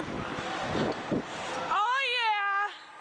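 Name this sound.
human voice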